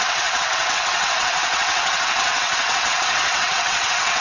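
Handy Stitch handheld sewing machine running continuously as it stitches through fabric: a loud, fast, even mechanical chatter.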